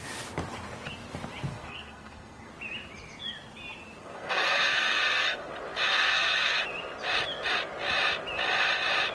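Birds chirping faintly in a garden. From about halfway through comes a series of louder harsh rasping sounds, two of about a second each and then several shorter ones; their source is unclear.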